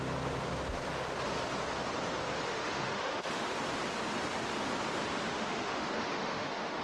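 Powerful waterfall in heavy flow: a steady, even rush of falling water.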